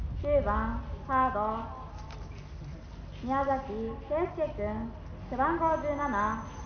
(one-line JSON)
{"title": "takasaki, baseball stadium", "date": "2010-07-22 12:00:00", "description": "female anouncement during a baseball match in the local stadium\ninternational city scapes - social ambiences and topographic field recordings", "latitude": "36.31", "longitude": "139.01", "altitude": "84", "timezone": "Asia/Tokyo"}